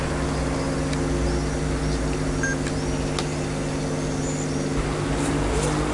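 A steady low hum of several held tones, with a few faint short high chirps now and then.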